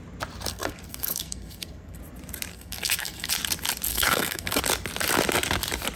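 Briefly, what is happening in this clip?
A trading-card booster pack's foil wrapper being torn open by hand: a few light crinkles.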